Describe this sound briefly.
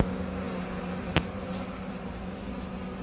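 Honeybees buzzing at a hive entrance.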